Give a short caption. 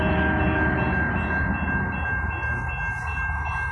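Railroad grade-crossing bell ringing steadily as the crossing signals activate for an approaching train.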